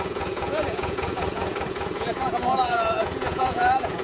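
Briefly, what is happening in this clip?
An engine idling steadily at the well-drilling site, with men's voices in the background.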